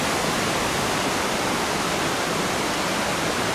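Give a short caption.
Steady rush of a waterfall cascading down a stepped rock face, water splashing over the boulders.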